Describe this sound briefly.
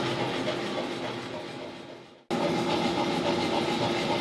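Gas forge burner running: a steady roar and hiss with a low hum underneath.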